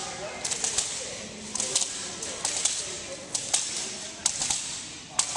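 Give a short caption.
Long jump rope smacking the wooden gym floor on each turn, a sharp slap repeated in a steady rhythm, with faint voices under it.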